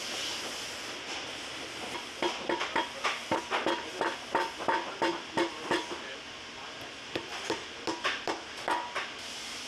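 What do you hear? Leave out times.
Bootmaking hand work on a leather boot bottom over a steady background hiss: a few scrapes and clicks of a hand tool on the welt.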